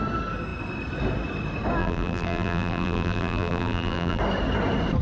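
New York City subway train in the station, its wheels squealing in several steady high tones over a rumble. About four and a half seconds in, the sound cuts abruptly to louder street noise.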